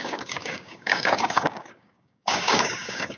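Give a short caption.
Sheets of paper rustling and crinkling close to the microphone as bid documents are pulled from their envelope and handled. It comes in a run of uneven bursts, stops for a moment.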